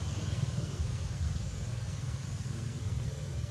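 Steady low outdoor rumble with a faint even hiss above it, unchanging throughout.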